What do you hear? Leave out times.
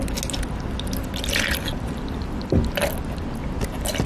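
Smoothie ingredients going into a plastic blender cup.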